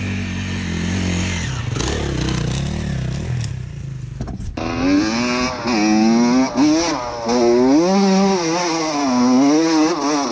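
A dirt bike's engine running steadily, heard from off the bike. After a sudden cut about four and a half seconds in, a Honda CR85 two-stroke is heard from on board, revving up and down again and again as it is ridden.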